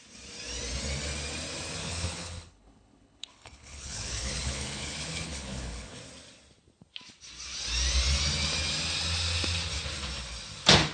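Lego Technic Powered Up XL and L motors driving two small cars across a laminate floor: a whirring gear whine that rises in pitch as the cars speed up. It comes in three runs of about three seconds each. Two loud knocks follow near the end.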